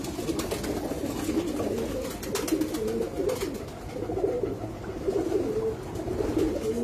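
Domestic pigeons cooing in a loft, many calls overlapping into a steady warbling chorus, with a few short sharp clicks.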